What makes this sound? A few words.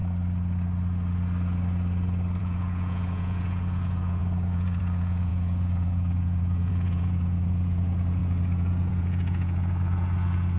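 aircraft engine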